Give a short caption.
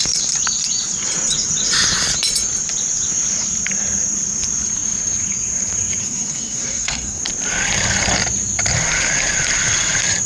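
Spinning reel being cranked as line is reeled in on a rod that has a fish on.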